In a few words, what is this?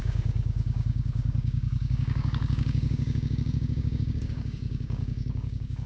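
motorcycle engine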